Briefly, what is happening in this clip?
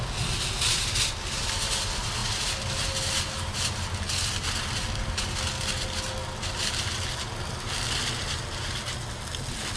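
Aluminum foil crinkling and rustling as sheets are torn off and draped over a pan, over a steady low rumble of wind and a propane outdoor burner running.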